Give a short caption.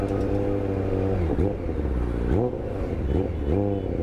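Kawasaki Z900 inline-four motorcycle engine and exhaust under way, its pitch climbing and holding with the throttle. It drops sharply a few times.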